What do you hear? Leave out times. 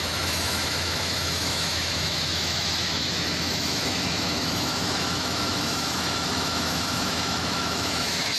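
Toilet paper and kitchen towel converting machinery running.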